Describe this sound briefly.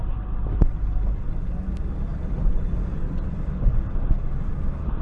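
A tow truck's engine running steadily as it drives across loose dirt.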